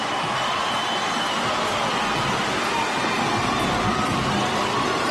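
Basketball arena crowd noise: a steady hubbub from the stands just after a home-team basket, with the sounds of play on the court underneath.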